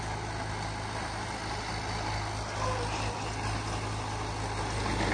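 Tractor engine running steadily as it pulls a rotavator through dry soil, a continuous low drone.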